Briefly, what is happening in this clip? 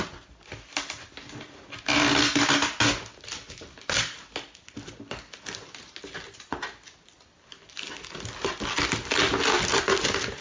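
Cardboard box and its packing being opened by hand.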